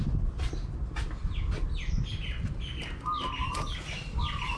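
A bird chirping over and over, in short falling chirps, with a few sharp clicks from hands working a car's rubber vent hose.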